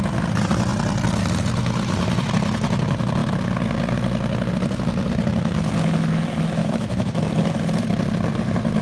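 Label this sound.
dragster engine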